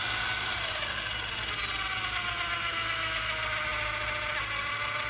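Electric hand drill running steadily under load, its bit boring into a bolt snapped off in a BMW X5 30d's cam carrier to drill the bolt out. The motor's whine sags slowly in pitch as it works.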